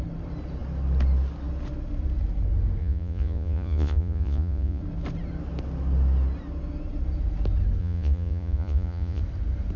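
Steady low rumble of a car running, under a deep swell that comes about every five seconds, with a few sharp clicks along the way.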